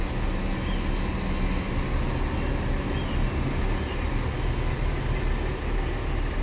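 Bus engine idling: a steady low rumble.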